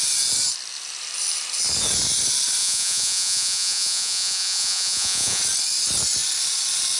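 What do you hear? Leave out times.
Handheld angle grinder with a thin cutoff wheel cutting steel, the disc running against the metal with a high, hissing grind and a few brief breaks.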